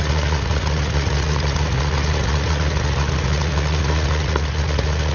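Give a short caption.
Rolls-Royce Griffon 58 36.7-litre V12 aero engine running at idle with its propeller turning.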